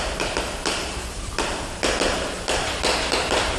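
Chalk tapping on a blackboard while writing: about a dozen short, sharp, irregular taps as the strokes of the characters go down.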